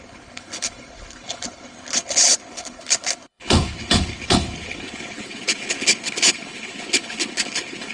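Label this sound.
tool strikes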